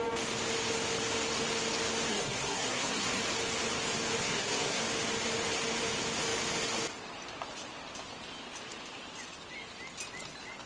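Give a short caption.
Paddle steamer's on-board machinery giving a loud, steady drone, heard on deck by the engine room.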